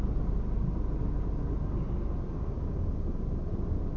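Lorry's diesel engine running steadily as the truck creeps along at very low speed, a constant low engine sound heard from inside the cab.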